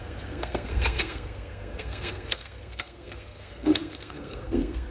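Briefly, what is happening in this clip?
A kitchen knife cutting and prying into a pomegranate's rind around the crown: scattered sharp clicks and scrapes of the blade against the peel, over a low rumble.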